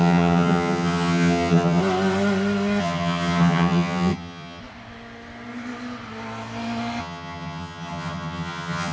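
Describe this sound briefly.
Renault Clio II rally car's engine revving hard at full throttle, its pitch climbing and falling back with each gear change.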